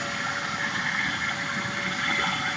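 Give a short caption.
Bissell Lift-Off upright vacuum cleaner's 12-amp motor running steadily on carpet: a constant whir with one steady tone held through it.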